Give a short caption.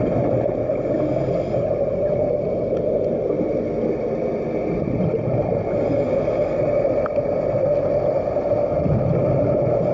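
Scuba diver breathing through a regulator underwater.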